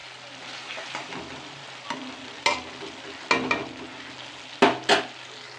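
Tomatoes and green peas sizzling in mustard oil in a kadai while a steel spatula stirs and scrapes them. About two and a half seconds in, the spatula clacks sharply against the pan four times.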